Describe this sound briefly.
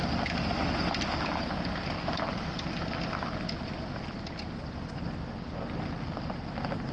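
2007 Chevrolet Silverado 3500HD's gas 6.0L V8 idling steadily.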